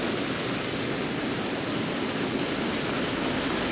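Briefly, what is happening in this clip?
Steady outdoor rushing noise, even throughout, with no distinct sounds standing out.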